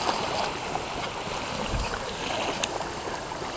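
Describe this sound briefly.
Steady rushing of wind buffeting the microphone, with scattered faint soft thumps.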